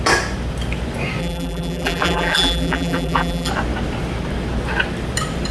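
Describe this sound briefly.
Metal chopsticks clicking and clinking against plates and a serving pan: scattered sharp clicks.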